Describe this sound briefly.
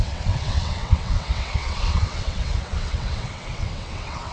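Boeing 747-8F freighter's four GEnx jet engines running at taxi power as it rolls past: a continuous jet rush over an uneven, gusty low rumble.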